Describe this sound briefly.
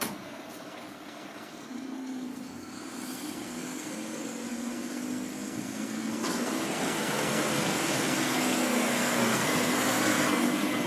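Mack garbage truck with a Heil DuraPack Python automated side-loader driving off, its engine rising in pitch as it pulls away.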